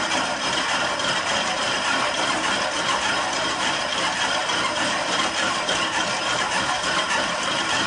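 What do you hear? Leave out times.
Spinning bike's flywheel and drivetrain whirring steadily under hard pedalling through a work interval.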